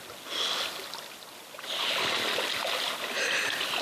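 Water splashing and sloshing around a swimmer in a shallow lake as he stops swimming and stands up to wade. A brief splash comes about half a second in, then a short lull, and steadier splashing from about two seconds on.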